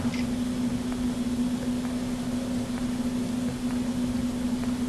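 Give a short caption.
Steady low hum, like a small fan or appliance running.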